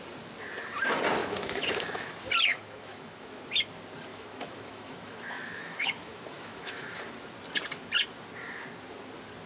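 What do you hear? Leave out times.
Budgerigar flock chirping and chattering.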